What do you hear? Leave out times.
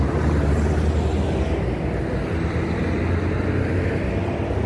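Wind buffeting the microphone over steady road noise.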